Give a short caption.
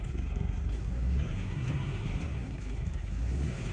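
Engine of the open safari vehicle idling, a low steady rumble.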